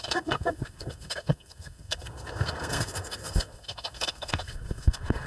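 Bed sheets and pillows rustling as a bed is made, with scattered sharp knocks and taps. The loudest are a few close together about four and a half seconds in.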